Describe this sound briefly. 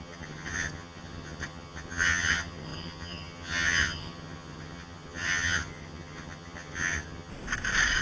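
Chainsaw chain being hand-sharpened with a PFERD CS-X filing guide.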